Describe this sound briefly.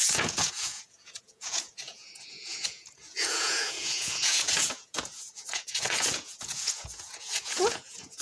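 Paper being handled and rustled: a string of short scratches and taps.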